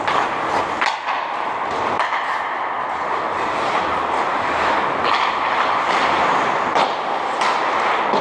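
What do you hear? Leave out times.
Ice hockey play echoing in an indoor rink: skate blades scraping and hissing on the ice, with sharp clacks of sticks and puck scattered throughout.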